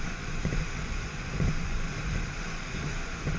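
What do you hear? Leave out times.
A 2004 Volkswagen Jetta turbo driving at speed, with steady road and wind noise over a low rumble.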